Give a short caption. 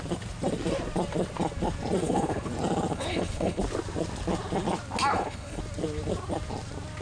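Vervet monkeys calling in a troop.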